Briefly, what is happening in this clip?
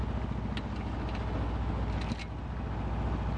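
Boat engine running steadily under way, a low, even drone.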